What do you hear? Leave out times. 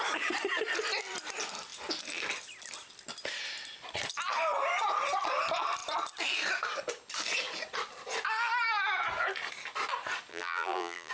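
Bernese mountain dog whining and yipping in rough play, with high whines that rise and fall in pitch, mixed with bumps and scuffles of the dog pawing at a person.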